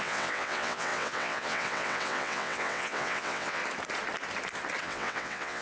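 An audience applauding, many hands clapping in a dense, steady patter.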